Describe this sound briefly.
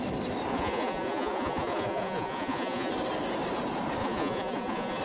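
Loud freight train rolling past steadily. Railcar wheels click over the rail joints, with a steady squeal from the wheels on the rails.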